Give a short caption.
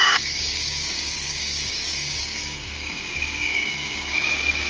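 Belt grinder running, its abrasive belt hissing against a steel file held to it to grind the tang, with a steady whine and low motor hum; the hiss swells and fades as the steel is pressed on and lifted.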